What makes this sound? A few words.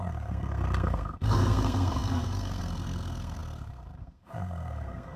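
tiger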